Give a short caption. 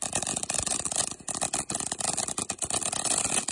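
Ground fountain firework crackling.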